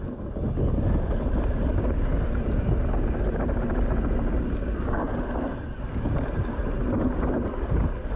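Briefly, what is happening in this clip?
Wind rushing over a handlebar-mounted camera's microphone as a mountain bike rolls along a dirt trail, with thumps and rattles from the bike going over bumps.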